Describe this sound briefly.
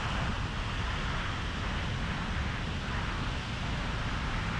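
Wind noise on the microphone over the wash of surf breaking on the beach, a steady rumble with a hiss that swells and fades.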